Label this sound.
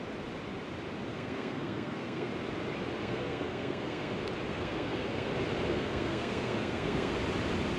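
sea waves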